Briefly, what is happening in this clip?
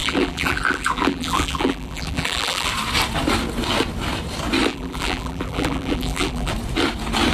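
Close-miked biting and chewing of a lump of freezer frost: dense, continuous crackling crunches, some bites louder than others.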